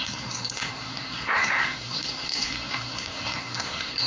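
Chopped shallots, coconut pieces and cumin seeds sizzling in hot oil in an iron pan: a steady hiss with scattered crackles and pops, and a louder burst of sizzling about one and a half seconds in.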